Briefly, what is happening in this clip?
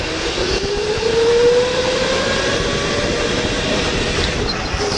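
Electric go-kart motor whining, its pitch climbing several times as the kart speeds up and falling back between, over steady rushing noise from the tyres and wind.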